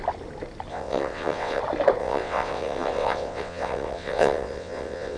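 Footsteps wading along a shallow rocky stream, splashing through the water in an irregular walking rhythm, with one louder splash about four seconds in.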